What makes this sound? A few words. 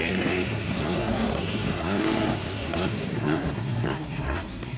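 motorcycle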